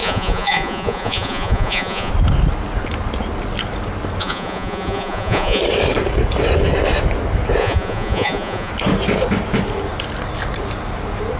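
Close-miked eating of beef noodle soup: a metal fork and spoon click against the ceramic bowl early on, one click ringing briefly. A louder stretch of slurping and chewing noodles comes about five and a half seconds in, and a few light utensil taps follow.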